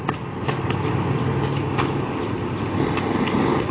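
Handheld gas blowtorch burning steadily as it preheats aluminium being stick-welded, with scattered sharp crackles.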